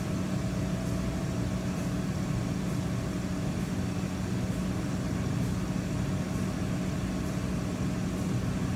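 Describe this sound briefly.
DMG DMF 360 Linear vertical milling machine running with its spindle head working in a mist of coolant: a steady machine hum with an even hiss over it.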